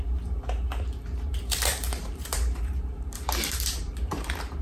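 King crab leg shells being cracked and pulled apart by hand: a scatter of short, irregular cracks and clicks.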